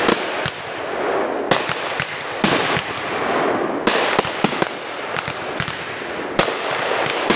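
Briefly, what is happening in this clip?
Strobe fireworks cakes firing: a rapid, irregular string of sharp cracks and bursting reports over a steady crackling hiss that swells and fades in waves.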